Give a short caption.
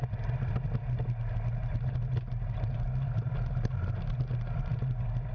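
Arctic Cat Wildcat Sport side-by-side's engine running with a steady low drone while driving, with frequent rattles and knocks as the machine bounces over rutted dirt trail.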